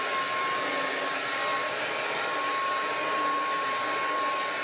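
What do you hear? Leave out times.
Handheld hair dryer with a comb attachment running steadily while blow-drying hair: a constant rush of air with a thin, steady whine.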